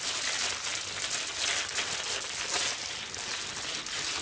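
Thin plastic produce bag crinkling and rustling continuously as a bunch of spinach is worked out of it by hand.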